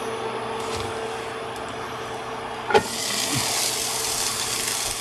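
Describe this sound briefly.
Peppers and onions with butter sizzling in a skillet on a portable induction cooktop.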